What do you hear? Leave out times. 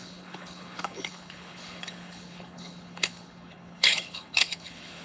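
Camp gear being handled by hand: a series of sharp clicks and knocks of hard items.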